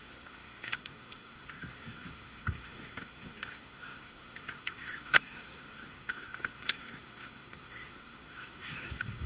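Glowing wood and charcoal embers in a small steamer-basket fire crackling faintly, with scattered sharp pops at irregular intervals. Near the end come low handling knocks as an aluminium tray is stood beside the fire.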